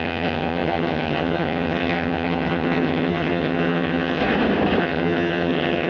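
A C62 steam locomotive running, heard from the cab: a loud, steady rumble and clatter of the wheels on the rails and the working machinery.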